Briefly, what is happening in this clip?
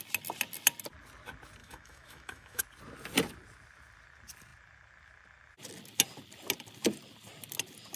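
Hand ratchet on an extension clicking in quick runs as it loosens the 13 mm bolts of an engine-cover support bracket.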